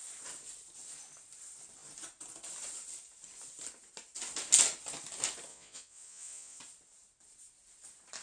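Kraft-paper shopping bags and a fabric backpack rustling and crackling as they are handled, in a run of short irregular crinkles. The sharpest crackle comes about four and a half seconds in.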